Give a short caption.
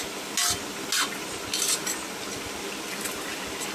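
Metal spatula stirring crab, shrimp and vegetables in coconut milk in a large metal pot, scraping and clinking irregularly against the pot's side.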